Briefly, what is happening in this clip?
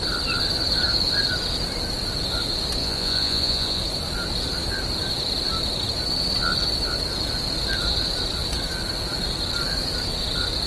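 Pond ambience at night: crickets trilling steadily in a high continuous chorus.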